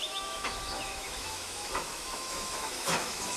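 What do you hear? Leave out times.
Steam locomotive standing with steam hissing steadily, broken by a few sharp clanks.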